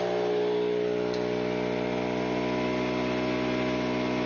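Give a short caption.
Stanley portable air compressor's electric motor and pump running steadily.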